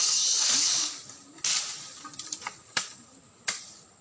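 High, steady insect buzzing that cuts off about a second in, then three sharp cracks of dry wood about a second apart, with a few lighter clicks between, as firewood is being cut and broken.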